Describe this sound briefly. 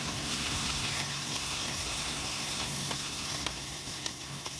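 Beef fillet searing in hot oil and garlic in a frying pan: a loud, steady sizzle that swells and eases as the meat is moved around.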